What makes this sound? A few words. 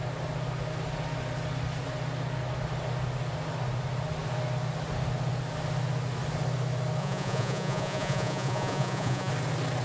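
diesel locomotive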